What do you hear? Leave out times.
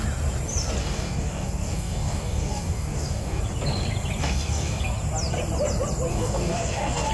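Rural outdoor ambience: several birds chirping in short, quick falling notes over a steady low rumble.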